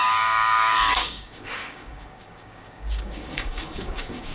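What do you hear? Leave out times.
Electric hair clippers buzzing steadily while cutting a fade.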